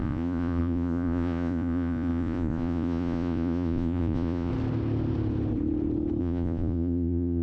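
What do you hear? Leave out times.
Yamaha Raptor 700 quad's single-cylinder four-stroke engine under hard throttle as the quad gathers speed.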